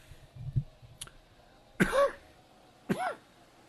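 A man clearing his throat twice, two short rasping vocal sounds about a second apart in the second half, the first the louder, after a faint click about a second in.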